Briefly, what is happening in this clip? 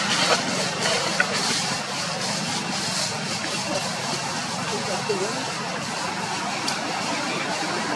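Steady outdoor background of indistinct human voices and motor-vehicle traffic.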